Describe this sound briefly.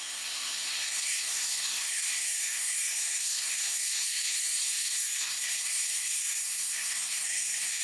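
Handheld electric angle grinder with an abrasive disc grinding a steel pipe support: a steady, harsh hiss of disc on metal over the motor's whine.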